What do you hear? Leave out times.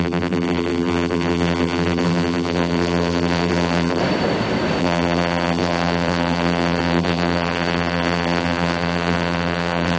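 Cars of an EP2DM DC electric train rolling past at close range as it pulls out: steady wheel-on-rail noise with a few sharp clicks from the wheels.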